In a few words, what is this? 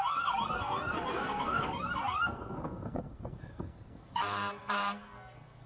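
fire truck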